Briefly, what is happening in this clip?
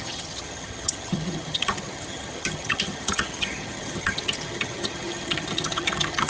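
Wet grated rose apple pulp being pressed and scraped through a wire mesh strainer, with irregular small clicks and taps on the mesh and juice dripping into a clay bowl.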